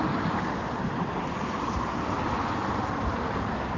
Sound effects > Vehicles
cars passing3
Multiple cars driving on a busy wet asphalt road, 10 to 20 meters away. Recorded in an urban setting in a near-zero temperature, using the default device microphone of a Samsung Galaxy S20+.